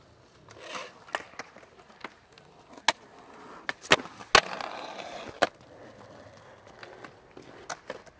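Skateboard on a concrete skatepark: urethane wheels rolling with several sharp clacks of the board snapping and landing.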